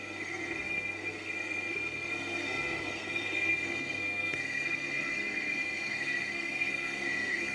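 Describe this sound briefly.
Cast-iron truck brake drum being turned on a lathe: the cutting tool squeals against the spinning drum as it resurfaces the braking face, a steady high-pitched ringing screech over the running lathe.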